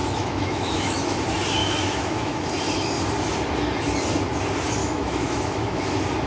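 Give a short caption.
Metro-Cammell M-Train electric multiple unit running along the line, heard from inside the passenger car: a steady, even noise of wheels on rails and car running gear.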